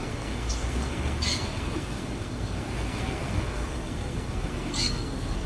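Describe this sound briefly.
Birds chirping.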